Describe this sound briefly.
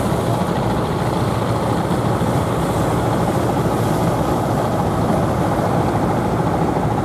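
Inboard engines of wooden fishing boats running steadily, a continuous low drone with a faint hum.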